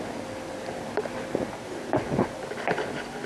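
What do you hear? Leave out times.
Handling noise from a handheld camera carried around a garden.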